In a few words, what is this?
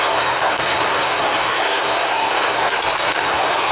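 artificial flowers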